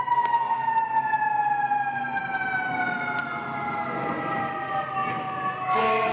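FDNY fire engine's siren in a long, slowly falling wail after winding up. About five and a half seconds in, a louder blast with a second set of tones cuts in over it.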